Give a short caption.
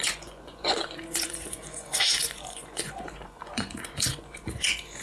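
Close-up eating sounds of someone chewing pan-fried chicken thigh meat: wet mouth smacks and clicks at irregular intervals.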